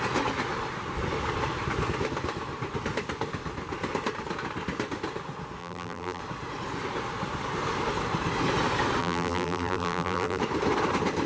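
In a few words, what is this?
diesel train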